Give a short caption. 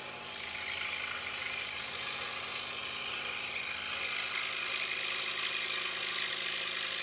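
DeWalt scroll saw running, its reciprocating blade cutting through a wooden puzzle blank: a steady motor and blade hum with the noise of the cut rising and easing as the piece is turned.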